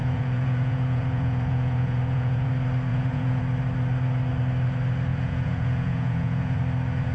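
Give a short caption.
Cessna Hawk XP II's six-cylinder engine and propeller running steadily in level flight, a constant pitched drone that does not change.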